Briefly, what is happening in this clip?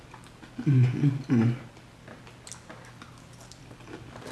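Salad being chewed with the mouth closed, with faint clicks of a fork in a plastic bowl.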